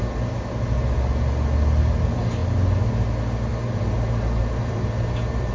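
A steady low mechanical hum, with a couple of faint clicks.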